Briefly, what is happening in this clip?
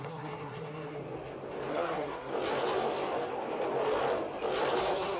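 A train rolling across a wooden trestle bridge, its wheels running on the rails directly overhead.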